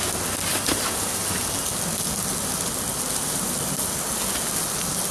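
Wood campfire crackling: a steady hiss with scattered sharp pops and ticks.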